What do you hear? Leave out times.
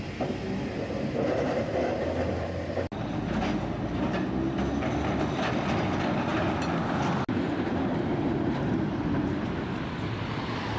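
Vintage Woltersdorf tramcar running past on street track. It is heard in several short clips that change abruptly from one to the next.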